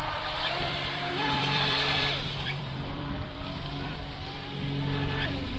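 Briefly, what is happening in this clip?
Brushless motor of a WL916 Swordfish 3S RC boat whining as the boat runs at speed across the water.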